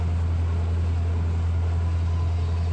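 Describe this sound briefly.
Steady low drone of a tour boat's engine under way, with the rush of water churning in its wake.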